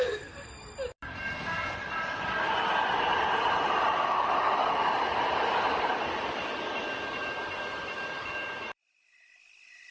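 A train running past, a steady rumble with a faint high whine over it, swelling in the middle and cutting off suddenly near the end.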